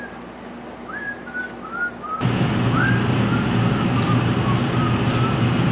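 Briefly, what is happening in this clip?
A person whistling a casual tune in short, sliding notes, fairly quiet.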